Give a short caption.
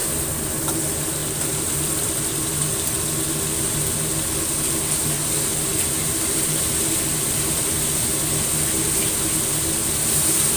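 Sliced pork frying with garlic in a wok, sizzling steadily.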